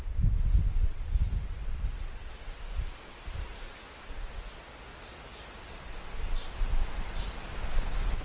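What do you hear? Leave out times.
Gusty wind buffeting the microphone in uneven low rumbles, with the surrounding trees rustling.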